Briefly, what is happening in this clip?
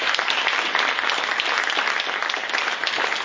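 Audience applauding.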